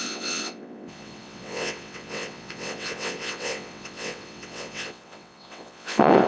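A bench grinder whining as it grinds a steel bar, cut off about half a second in; then a file rasping across the edge of the square steel bar in short strokes, about three a second. Near the end, a heavy thump as a block of wood is set down on the workbench.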